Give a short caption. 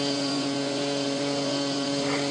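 Gaui X5 electric RC helicopter flying high overhead: a steady hum of motor and rotors holding one pitch.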